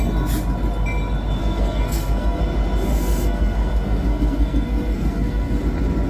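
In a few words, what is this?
freight train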